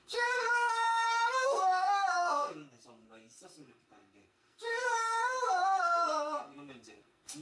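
A singing voice holds a high note and then slides down through a short falling phrase, twice, each phrase about two seconds long with a pause between. The high note is sung lightly, passing over easily rather than pushed.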